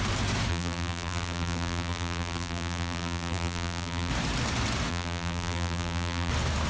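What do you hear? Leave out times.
Heavy rain falling steadily on paving and gravel, a continuous hiss. Occasional sharp ticks come through it, drops landing close by.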